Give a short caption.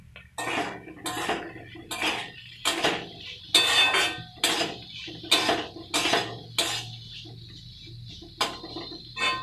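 Bitter berries frying in a metal wok.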